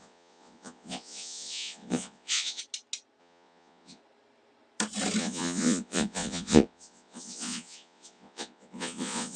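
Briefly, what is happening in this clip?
Cardboard shipping box being opened: short scratchy strokes and a few clicks as the packing tape is slit with a blade.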